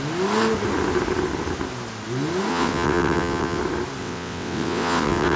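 Porsche 971 Panamera 4 twin-turbo V6 free-revving through a Fi Exhaust full valvetronic system with the exhaust valves closed: three quick blips, each rising and falling in pitch, with a brief sharp noise at the peak of each.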